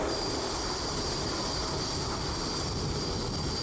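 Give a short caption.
Jet airliner engines on the runway, heard in edited takes.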